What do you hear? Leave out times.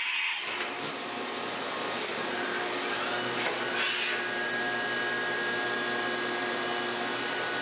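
A 2001 Kiwa KNH400 horizontal machining center running under power: a steady machine hum and hiss with several steady tones.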